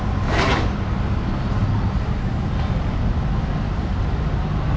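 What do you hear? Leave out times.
Street traffic: a steady low rumble of vehicle engines.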